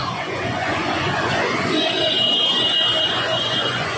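Overflow floodwater from a full lake rushing and churning through a concrete spillway channel, a steady rushing noise. About two seconds in, a high steady tone sounds for nearly two seconds over it.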